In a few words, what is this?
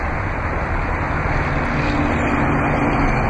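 traffic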